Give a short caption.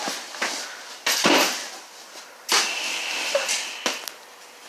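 A fabric duffel bag being handled on a carpeted floor.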